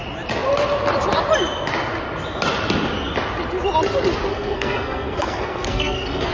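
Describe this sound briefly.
Badminton rally in a gymnasium: sharp clicks of racket strings hitting the shuttlecock and short high squeaks of sneakers on the gym floor, over a background of people chatting in the hall.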